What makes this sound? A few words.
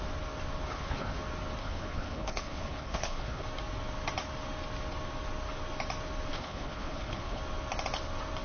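computer mouse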